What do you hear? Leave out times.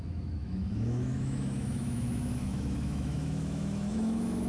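LLY Duramax diesel pickup with a 64 mm turbo accelerating, heard from inside the cab.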